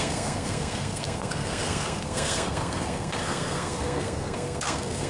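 Handling noise from a gloved hand working an LED bulb and its wire in a pipe fixture: soft rustling and scraping with a few small clicks. The sharpest click comes about five seconds in.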